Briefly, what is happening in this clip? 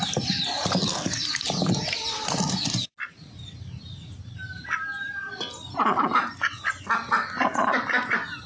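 Domestic ducks quacking, many loud quacks in quick runs.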